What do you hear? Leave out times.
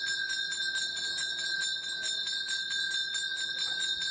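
A temple bell rung rapidly and without a break during the puja, its bright ringing steady throughout, with people talking quietly underneath.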